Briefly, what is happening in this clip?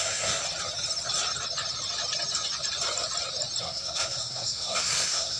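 Open-field ambience: a steady, high-pitched chirring of insects, with a few soft clicks and small splashes as hands work in shallow muddy water.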